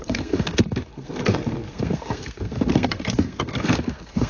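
Hands rummaging through a plastic bin of dolls and toys: plastic figures knocking together and plastic wrap rustling, in quick, irregular clatters.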